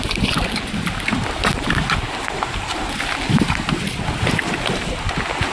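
Water buffalo grazing close by: irregular short clicks and crunches as grass is cropped and hooves shift on the stones, over a low rumble of wind on the microphone.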